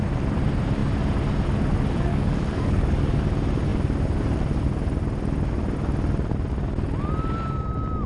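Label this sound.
helicopter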